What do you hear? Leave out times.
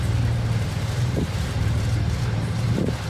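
Steady low hum of an idling vehicle engine, with faint murmured talk over it and a few short knocks.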